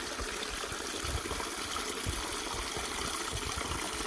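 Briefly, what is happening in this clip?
Steady woodland ambience: an even rushing noise, with an unsteady low rumble underneath.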